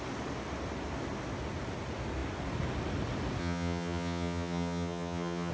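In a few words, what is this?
ocean waves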